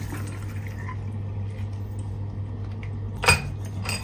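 Small handling sounds and faint water drips at a bathroom sink over a steady low hum, with one sharp knock about three and a half seconds in; toothbrushing starts near the end.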